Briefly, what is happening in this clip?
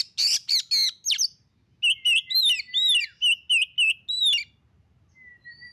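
Oriental magpie-robin singing in loud bouts of quick, sharp clicking notes mixed with rising and falling whistles.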